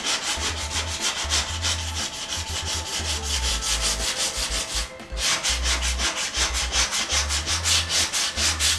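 Hand sanding of hardened body filler with sandpaper on a flexible sanding block: quick, even back-and-forth strokes, with a brief pause about five seconds in. This is the filler being rubbed back to shape after it has cured.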